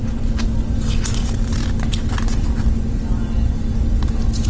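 Stiff cardboard card being handled and turned over in the hand, with scattered light crinkles and ticks over a steady low hum.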